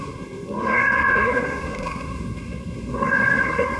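A domestic cat meowing twice. Each meow lasts about a second, and the second comes about two seconds after the first.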